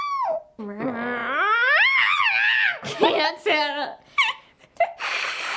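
A young woman imitating a cat with her voice: a short meow falling in pitch, then a long meow that rises and falls. A few short choppy sounds follow, and a breathy hiss comes near the end.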